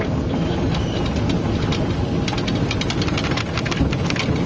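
Mount Washington Cog Railway train climbing, heard on board: a steady low rumble with frequent irregular clanks and rattles.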